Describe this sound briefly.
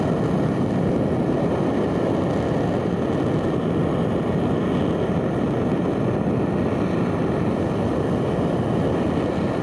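Steady roar of a 75-tonne-class kerosene and liquid-oxygen rocket engine in a long static-fire test, an even rushing rumble with no breaks.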